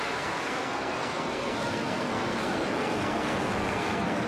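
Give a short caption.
Aermacchi MB-339 jet trainers flying over, several single-turbojet engines loud and continuous, with the engine pitch gliding as aircraft pass.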